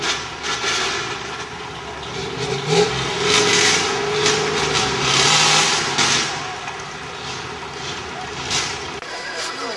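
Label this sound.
race car engine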